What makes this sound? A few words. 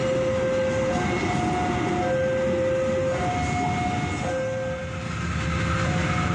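crossing alarm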